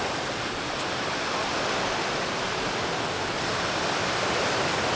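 Small waves washing onto a sandy beach, a steady even hiss of surf.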